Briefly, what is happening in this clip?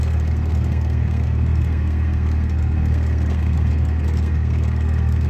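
Steady low rumble of engine and road noise from a motor vehicle driving at speed, heard from inside its cabin.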